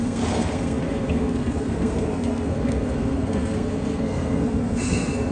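Steady low mechanical rumble and hum with a hiss over it, the running noise of a food-court stall's kitchen; a brief louder hiss about five seconds in.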